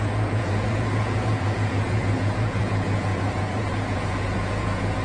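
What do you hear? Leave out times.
Narrowboat's diesel engine running steadily under way, a constant low throb, heard inside a brick canal tunnel.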